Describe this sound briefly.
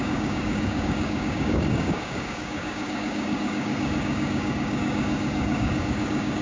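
2017 International N13 inline-six turbo diesel idling steadily, heard from the open engine bay.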